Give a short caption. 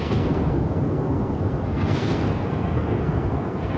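Thunder.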